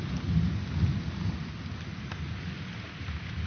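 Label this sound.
thunderstorm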